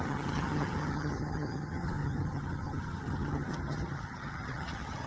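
Wind buffeting the microphone: an uneven low rumble with no steady tone.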